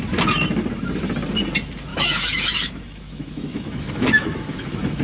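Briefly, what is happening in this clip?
Two Great Western steam locomotives, a Mogul and a Manor, backing slowly onto their train.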